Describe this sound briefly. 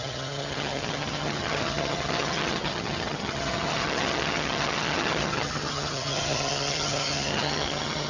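Go-kart engine running hard.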